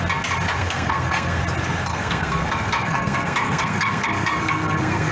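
Small engine running steadily, with scattered metallic knocks and clanks from the concrete mixer being worked.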